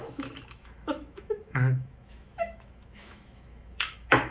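A small ball bounced on a pair of tiny plastic toy hands: scattered light taps, ending in three quick taps in a row. A brief vocal sound falls about two seconds in.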